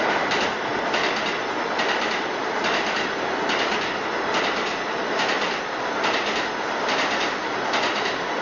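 New York City subway train passing through a station at speed: a loud, steady rush of wheels on rail, with a regular clatter a little more than once a second as the wheels cross rail joints.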